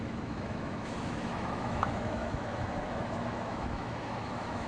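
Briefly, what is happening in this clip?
Fire engine's diesel engine running steadily at the scene of a truck fire.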